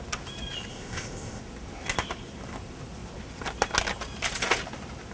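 Self-adhesive window flashing tape being pressed and smoothed flat by hand onto the wood of a window opening, giving scattered soft crackles and clicks, busiest about three and a half to four and a half seconds in. A few short bird chirps sound in the background.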